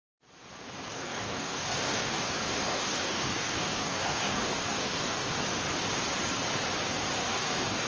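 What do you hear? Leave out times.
Steady din of a machine-shop floor with many machines running.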